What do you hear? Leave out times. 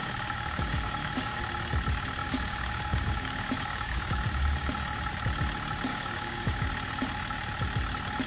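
BMW E39 5 Series engine idling steadily.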